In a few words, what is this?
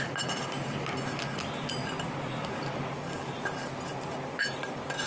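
cookware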